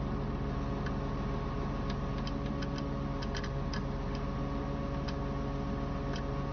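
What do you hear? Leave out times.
Farm tractor engine running at a steady speed.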